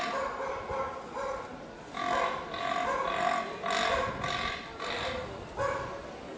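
A man imitating a rutting fallow deer buck's call, made with the hands cupped at the mouth: runs of short belching grunts, about two a second, broken by two short pauses.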